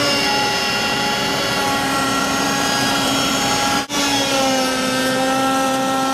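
Table-mounted router running at full speed with a stick (stile) bit, cutting the stick profile along a wooden stile as it is pushed through with a push block. A steady whine with a brief break just after three and a half seconds in.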